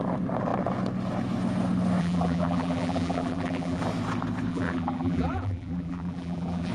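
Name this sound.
SUV engine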